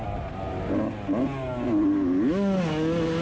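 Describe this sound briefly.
125cc two-stroke motocross bike engine being ridden hard, its pitch rising and falling repeatedly with throttle and gear changes.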